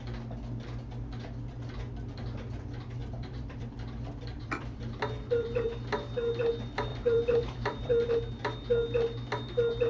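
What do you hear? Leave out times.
Several handmade locomotive-shaped, weight-driven pendulum wall clocks ticking over one another.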